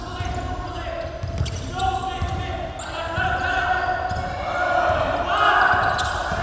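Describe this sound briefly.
A basketball dribbled on a hardwood gym floor, with players' voices calling out on the court.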